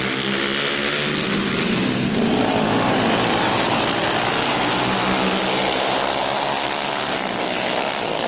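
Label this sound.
go-kart engine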